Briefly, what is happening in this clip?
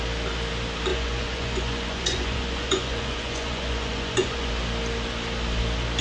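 Metal fork and knife clinking and scraping against a plate while cutting chicken.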